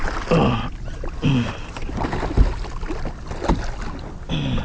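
A hooked red drum thrashing at the surface beside a kayak: water splashing and sloshing with a few sharp knocks, over a low rumble of wind on the microphone. Three times there is a brief, steeply falling exclamation from the angler.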